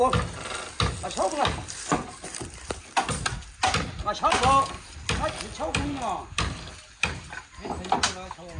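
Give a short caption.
Irregular sharp wooden knocks as crossbeams are fitted into the posts of a traditional timber house frame, mixed with workers' voices calling to one another.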